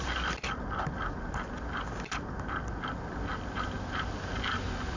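Motorized display turntable turning, with a light tick repeating about twice a second over a low steady hum, and a few sharper clicks in the first half.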